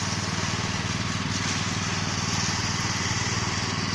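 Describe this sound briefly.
Engine-driven portable rice thresher running steadily, with bursts of rustling and crunching as bundles of rice stalks are fed into its threshing drum.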